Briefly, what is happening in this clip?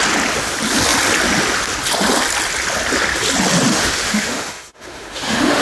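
Waves lapping and splashing against a reservoir shore, a continuous rush of water that swells and falls irregularly.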